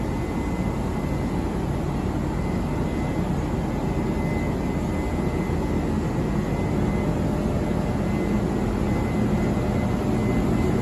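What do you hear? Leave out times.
E200-class electric locomotive running at the head of a passenger train as it starts off and pulls slowly forward: a steady hum with a thin steady whine above it.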